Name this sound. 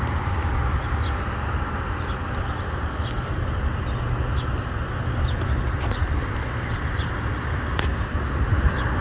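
bird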